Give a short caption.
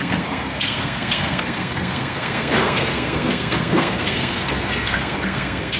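Automatic wire-bending machines running on a factory floor: a steady mechanical hum with frequent short hissing bursts at uneven intervals.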